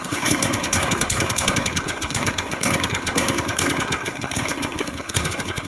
Sound effects > Other mechanisms, engines, machines
oilburner sputter
2007 era Briggs & Stratton Quantum 65 starting, sputtering and stalling. Recorded with my phone.